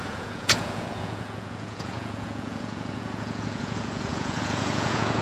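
A road vehicle's engine running with a steady low hum, growing gradually louder as it draws closer, with a single sharp click about half a second in.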